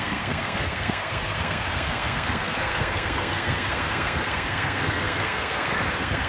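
1967 Ford Galaxie 500's freshly rebuilt 390 FE big-block V8 idling steadily, heard up close at the open engine bay: an even low pulse under a hiss.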